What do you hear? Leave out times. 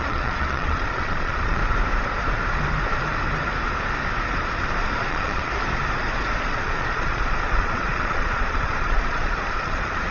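Steady rush of a small creek flowing over rocks.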